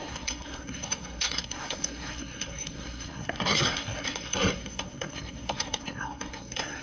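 Plastic wrap being peeled off a foil pie tin: faint crinkling and a few small clicks, loudest about three and a half seconds in, over a faint steady hum.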